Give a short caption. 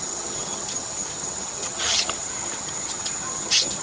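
Steady high-pitched buzz of insects, with a few short scuffs and knocks from a dog shaking and dropping a plush toy on concrete.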